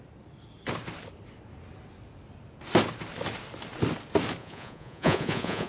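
Black plastic garbage bags rustling and crinkling as a bag is set down onto a pile of bags and shoved into place. There is a short rustle about a second in, then two clusters of louder crinkling with dull thumps in the second half.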